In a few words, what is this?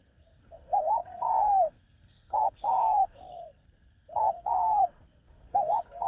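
dove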